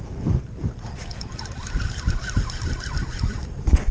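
Wind on the microphone and water slapping a small boat's hull, a steady low rumble, with scattered light clicks and rattles from about a second in.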